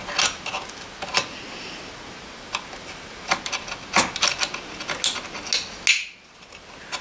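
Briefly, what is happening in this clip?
Hobby knife cutting and prying at the plastic shroud of a motherboard's front-panel header: scattered sharp clicks and short scrapes of blade on plastic, ending with three louder, longer scrapes.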